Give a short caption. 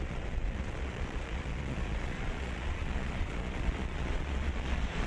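Torrential typhoon rain pouring steadily.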